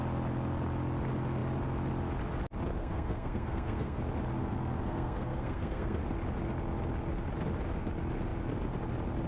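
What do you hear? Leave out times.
Motorcycle engine running steadily while riding, with wind noise.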